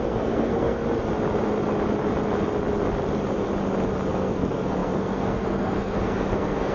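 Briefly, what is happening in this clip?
Vehicle engine running steadily while driving, its note drifting a little up and down, under heavy wind noise on the microphone.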